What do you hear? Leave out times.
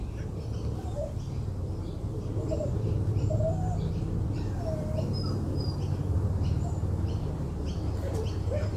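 Birds calling.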